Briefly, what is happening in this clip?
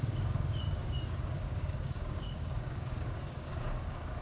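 Motor vehicle engine running with road noise.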